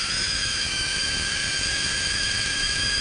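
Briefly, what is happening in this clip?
Small multirotor drone's brushless motors and propellers whining at a high pitch, heard from the drone's own onboard camera.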